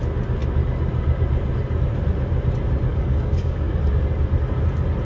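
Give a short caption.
Motor vehicle driving slowly along a narrow country lane, heard from inside the cab.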